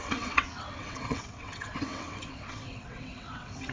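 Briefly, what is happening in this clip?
A mouthful of thick kettle-cooked potato chips being chewed.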